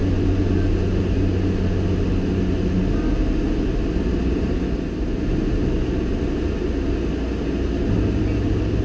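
A vehicle engine running steadily while driving slowly on a snowy road: a continuous low hum whose pitch shifts slightly about seven and a half seconds in.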